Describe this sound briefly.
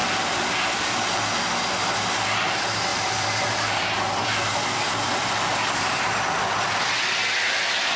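The Mirage volcano show erupting: gas flame jets and tall water fountains make a loud, steady rushing roar with a low hum beneath it.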